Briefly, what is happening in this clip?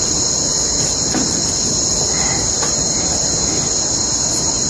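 Steady, high-pitched chorus of insects, a continuous shrill drone with a few faint clicks under it.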